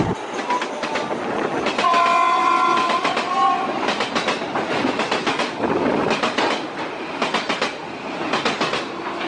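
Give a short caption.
Railway carriages rolling past at close range, their wheels clicking over the rail joints in a steady, repeating rhythm of paired knocks.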